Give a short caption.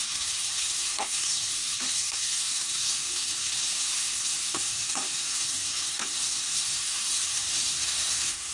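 Sliced onions sizzling as they fry in hot oil in a metal pan.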